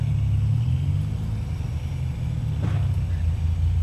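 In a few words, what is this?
diesel locomotive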